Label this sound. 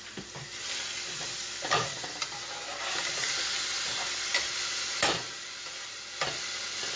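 frying food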